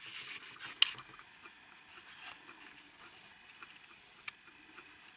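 Camera handling noise: a brief rustle and one sharp click about half a second in, then faint scattered ticks.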